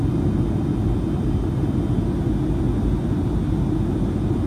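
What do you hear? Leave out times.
Steady low rush of airflow and jet engine noise heard inside the cabin of a Boeing 757-200 airliner in flight.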